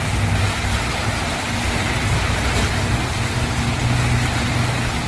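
Steady rain falling, with a low rumble underneath.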